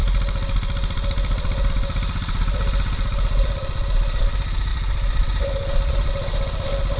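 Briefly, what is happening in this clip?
Royal Enfield Bullet's single-cylinder engine running steadily as the bike is ridden over a rough, stony gravel road, with rattling from the bike on the rough surface.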